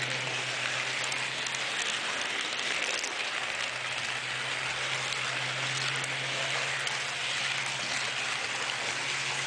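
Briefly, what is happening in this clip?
HO-scale model train running along its track, heard from on board: a steady rolling hiss and rattle of wheels on rail over a low motor hum that fades in and out.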